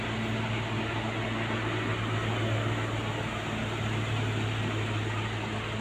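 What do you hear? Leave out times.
Diesel truck engine idling steadily: a constant low hum over an even hiss.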